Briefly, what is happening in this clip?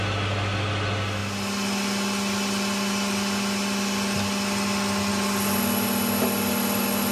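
Metal lathe running, turning the outside diameter of an aluminium piston blank.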